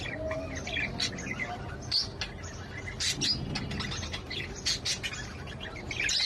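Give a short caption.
English budgerigars chirping.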